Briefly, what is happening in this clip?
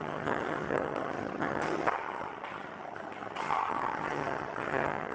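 Table tennis balls clicking off paddles and bouncing on the table in a quick, steady run of sharp pings: a multiball drill, one player feeding balls across the net and the other hitting them back.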